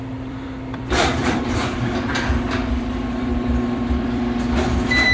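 A 1/2 hp garage door opener, running on an APC Back-UPS 900's inverter, starts about half a second in and drives the door closed with a steady motor hum and rumble. Near the end the UPS starts a steady high-pitched alarm tone, the sign that it has gone into its fault mode under the opener's load.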